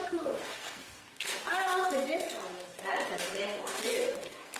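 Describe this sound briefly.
Young children making short high-pitched wordless calls and squeals several times, with wrapping paper rustling and tearing between them as presents are unwrapped.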